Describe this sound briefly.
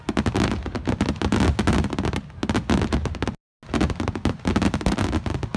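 Fireworks display: a dense, continuous barrage of bangs and crackles.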